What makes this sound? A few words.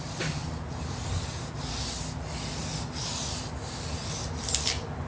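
spray bottle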